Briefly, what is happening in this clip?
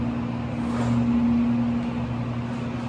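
Otis hydraulic elevator car travelling up, heard from inside the cab: a steady low hum as the hydraulic pump drives the car, starting as the ride begins.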